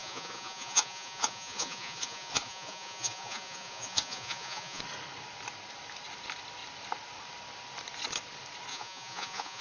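Sparse small clicks and taps of a precision screwdriver and hard plastic housing parts being handled as a small Phillips screw is taken out and the circuit board is lifted from a clamp-on current probe. A faint steady high tone runs underneath.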